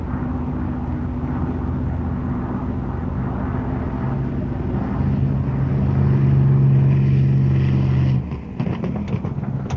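Fairey Barracuda's Rolls-Royce Merlin V12 piston engine droning steadily and growing louder as the aircraft comes in to land on a carrier. Just after eight seconds in, the engine note drops off suddenly, as the throttle is cut at touchdown, and a run of sharp knocks and clanks follows.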